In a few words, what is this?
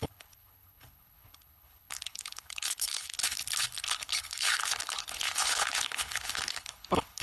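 card pack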